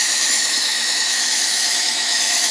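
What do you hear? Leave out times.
A water-fed power saw running steadily as it cuts rock, with a steady high whine, growing gradually louder throughout.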